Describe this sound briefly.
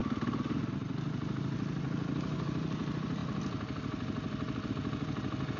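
Dirt bike engine running while riding a trail, its note shifting as the throttle opens and closes, over a steady rush of wind and ground noise.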